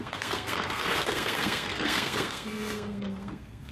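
Paper bag crinkling and rustling as a foam takeout box is pulled out of it, dying down after about three seconds, with a short low hum near the end.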